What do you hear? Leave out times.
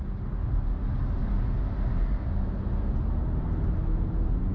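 Car driving at motorway speed: steady road and tyre rumble under an engine hum that climbs slowly in pitch as the car accelerates.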